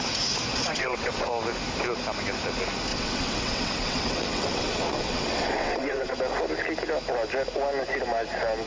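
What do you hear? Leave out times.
Steady flight-deck noise of a Boeing 737-700 on approach: a constant rush of airflow and engine noise.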